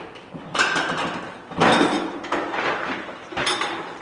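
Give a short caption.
A few short scrapes and rubs.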